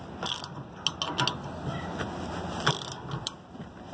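Socket ratchet wrench clicking irregularly as it is worked on the tensioning bolt of a mobile home tie-down strap head, turning the bolt until its square section seats in the square slot.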